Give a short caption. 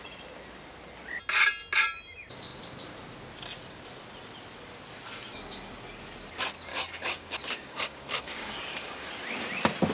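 A flat metal hand scraper shaving dry cob (clay and sand earthen plaster) off a statue's surface in quick repeated strokes, in runs with short pauses.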